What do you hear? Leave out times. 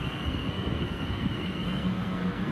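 Train running with a steady low hum.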